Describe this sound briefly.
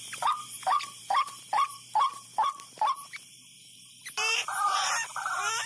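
White-breasted waterhen calls.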